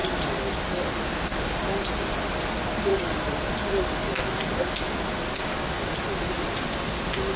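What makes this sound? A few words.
ticking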